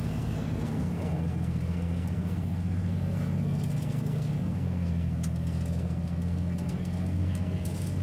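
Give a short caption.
Rapid-transit bus engine running while under way, heard from inside the passenger cabin.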